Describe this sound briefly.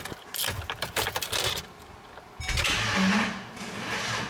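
Clicks and knocks.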